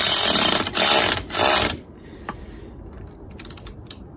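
Hand ratchet wrench clicking as it tightens a car battery terminal clamp: a run of ratcheting for about a second, then two short bursts, and a few light clicks near the end.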